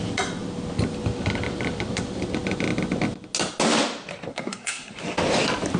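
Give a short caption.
Clicks and rattles of a hand-squeezed manual staple gun being pressed into place on a magnetic poster-frame hanger.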